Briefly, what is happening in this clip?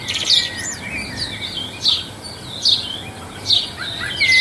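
Small garden songbirds chirping and twittering in a fast, near-continuous stream of short high calls.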